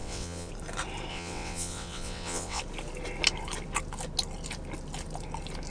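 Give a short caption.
Close-up mouth sounds of a man eating sauce-coated fried chicken wings: chewing with many short wet smacks and clicks, irregular throughout.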